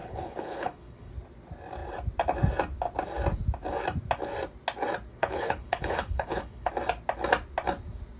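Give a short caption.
Small violin maker's plane shaving wood from the arch of a violin top in quick, short rasping strokes.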